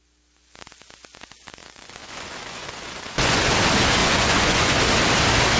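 Analog TV receiver losing its station's signal as the analog transmitter shuts down: a faint hum, then crackling static that builds for a couple of seconds, then a sudden jump about three seconds in to loud, steady hiss of an empty channel.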